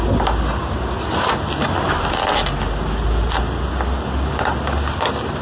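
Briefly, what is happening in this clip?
A series of faint, short scrapes and rustles as adhesive edge tape is handled and pressed onto a pickleball paddle's edge guard.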